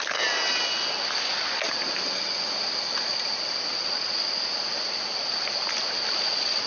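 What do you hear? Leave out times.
Insects calling steadily in two high, unchanging pitches.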